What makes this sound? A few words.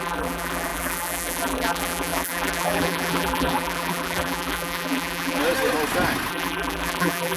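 bus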